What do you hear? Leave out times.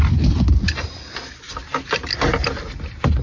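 Seatbelt webbing, metal fittings and plastic pillar trim being handled during fitting in a car: irregular clicks, knocks and rustling.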